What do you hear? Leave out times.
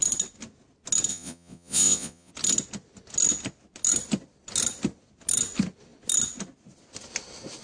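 Socket ratchet clicking in short runs.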